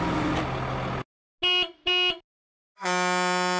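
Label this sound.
truck horn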